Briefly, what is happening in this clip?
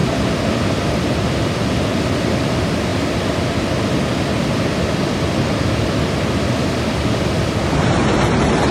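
Steady rushing of a tall waterfall cascading down a rock face.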